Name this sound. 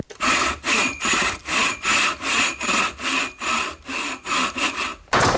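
hand saw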